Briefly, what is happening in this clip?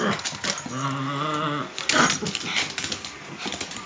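Two dogs, one a puppy, play-fighting.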